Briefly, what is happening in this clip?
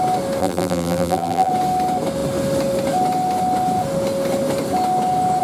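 Container freight train rolling past on loaded flat wagons, a steady rumble of wheels on the track. Over it.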